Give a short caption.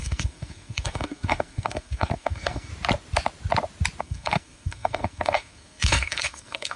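Small vape parts and plastic packaging being handled and rummaged through: a run of irregular clicks, taps and crinkles. It is busiest in the first two-thirds.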